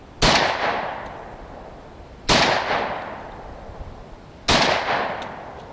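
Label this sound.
pistol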